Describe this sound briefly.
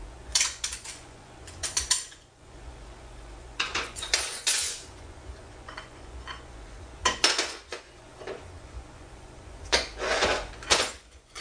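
Steel clutch drums and hand tools from a GM Turbo 400 automatic transmission clinking and clanking against each other and the steel bench as the drums are taken apart and handled.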